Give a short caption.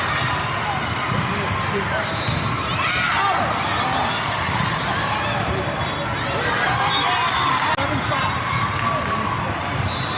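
Din of an indoor volleyball tournament hall with many games going on: balls being struck, with a sharp hit now and then, and players and spectators talking and calling out.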